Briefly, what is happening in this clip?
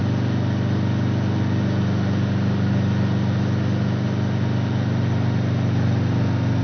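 Enstrom F-28F piston helicopter running at a hover: a steady, loud drone of engine and rotor with an even low hum.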